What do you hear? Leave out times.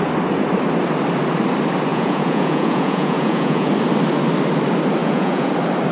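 Whitewater rapids rushing loudly and steadily over rocks below a river spillway.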